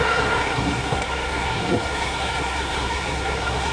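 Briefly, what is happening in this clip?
JR Shikoku 2000-series diesel railcar idling at a standstill, a steady low engine rumble.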